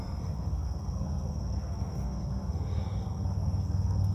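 Steady high-pitched insect drone, like crickets, over a constant low rumble that grows slightly louder near the end.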